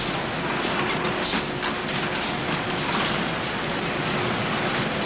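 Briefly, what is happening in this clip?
Bakery conveyor carrying bread tins, running with a steady mechanical rattle. A few short hissing bursts cut through it.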